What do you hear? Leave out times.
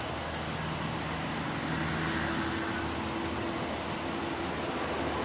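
Steady hum of an idling vehicle engine under outdoor background noise.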